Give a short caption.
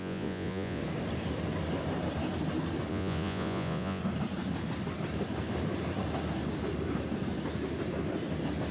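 Covered hopper cars of a grain train rolling past at speed: a steady rumble and clatter of steel wheels on rail.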